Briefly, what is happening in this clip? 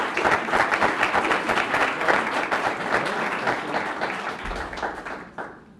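Audience applauding.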